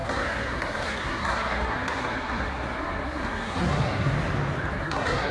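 Ice hockey play echoing in an indoor rink: sharp clicks of sticks and puck over a steady hiss of arena noise, with a louder swell about three and a half seconds in.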